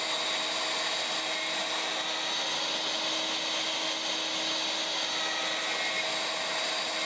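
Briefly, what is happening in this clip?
ShopBot CNC router spindle running steadily while the bit carves a 3D toolpath into MDF. A constant whine and hum sit over a wash of cutting and air noise.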